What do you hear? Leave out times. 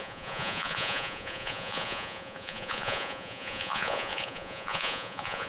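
Ski edges scraping and chattering on hard-packed snow as a slalom skier gets back up and skis through the gates.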